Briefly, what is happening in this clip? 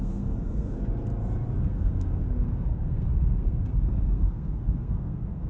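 Inside the cabin of a 2024 Nissan Altima SL AWD on the move at low speed: a steady low rumble of tyre and road noise, with the engine running underneath. The driver puts most of this car's road noise down to its 19-inch tyres rather than to a noisy cabin.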